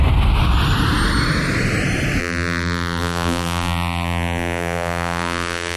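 A steady rushing noise with a slow, jet-like flanging sweep that rises and then falls in pitch, dropping in level over the first second.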